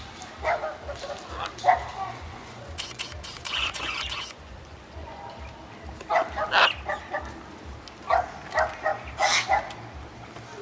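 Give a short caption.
Parrots in an aviary calling: short, harsh calls in clusters of two to four in quick succession, with pauses between the clusters.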